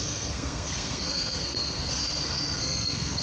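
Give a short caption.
Birds calling.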